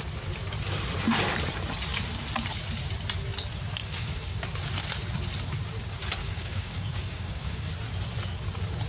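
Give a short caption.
Steady high-pitched insect chorus, with a few faint clicks.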